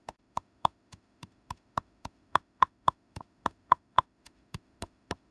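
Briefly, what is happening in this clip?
Wooden pestle pounding red chillies and coarse salt in a clay mortar.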